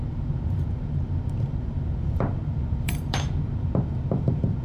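Small metal parts of a Hales grenade and tweezers clinking and tapping as they are handled. The clinks begin about halfway: a single one, then a louder ringing pair, then several lighter taps, over a steady low hum.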